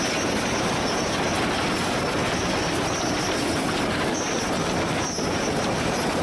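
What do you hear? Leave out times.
Gipokombi RC 130 FDR mobile crusher running under load, with broken concrete blocks clattering and grinding in its vibrating feed hopper.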